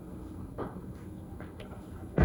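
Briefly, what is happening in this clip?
Metal spoon clicking and knocking against a plastic food processor bowl and its blade.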